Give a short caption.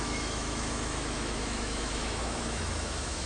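Wood-Mizer LT15 Wide band sawmill running steadily, its band blade cutting lengthwise through a hemlock log as the head travels along the track.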